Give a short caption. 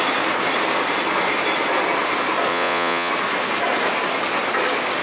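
O scale model freight cars rolling over the track: a steady rolling rumble.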